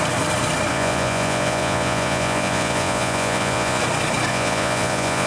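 Steady running of a fire engine's motor and pump at the fireground, with the hiss of a hose spraying water.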